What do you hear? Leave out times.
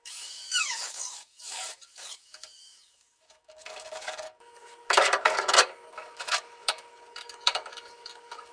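Hands-on work in a metal car body.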